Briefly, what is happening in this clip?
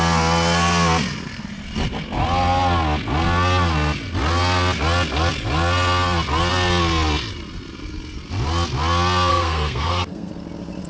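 Petrol string trimmer engine running at high speed, its pitch dipping and recovering again and again as the cutting line takes load and the throttle is feathered.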